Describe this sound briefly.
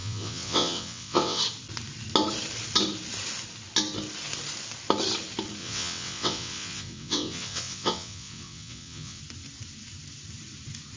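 Minced onion and garlic sizzling in a hot wok, with a metal spatula scraping and clacking against the pan as they are stirred.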